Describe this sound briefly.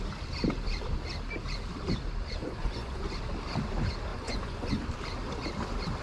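Wind buffeting the microphone over open sea, with small waves slapping against a kayak hull in irregular knocks.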